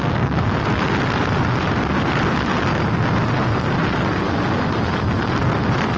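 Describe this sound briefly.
Wind buffeting a microphone moving at skating speed, over the rolling hiss of inline speed-skate wheels on wet asphalt.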